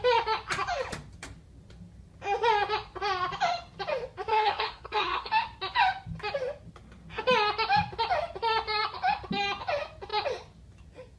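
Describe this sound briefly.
A baby laughing hard in several bouts of rapid, high laughter separated by short pauses.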